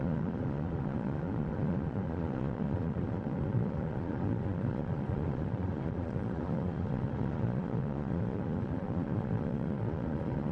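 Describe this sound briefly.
Steady in-cabin drone of a 2016 Volvo XC90 D5 at high speed under full acceleration in eighth gear, its 2.0-litre twin-turbo four-cylinder diesel pulling hard while speed climbs slowly toward 200 km/h, mixed with wind and road noise.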